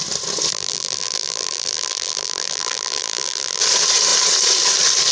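Chopped tomatoes and green chillies sizzling as they hit hot desi ghee with fried onions. The sizzle swells about half a second in, then stays loud and steady.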